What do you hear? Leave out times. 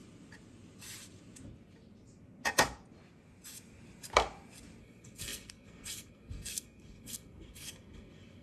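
Santoku knife slicing thin strips off a peeled cucumber held in the hand.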